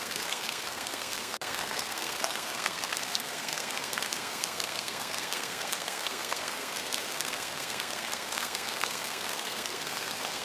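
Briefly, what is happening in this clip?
Steady rain: an even hiss of rain falling on a surface.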